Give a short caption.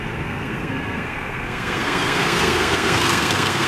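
Vermeer FT300 tracked forestry tractor running with its front mulching head, a steady diesel engine sound.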